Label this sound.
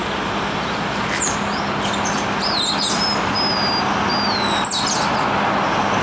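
traffic ambience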